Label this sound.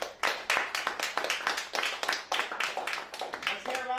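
audience applause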